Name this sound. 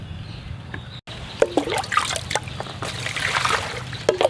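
water splashing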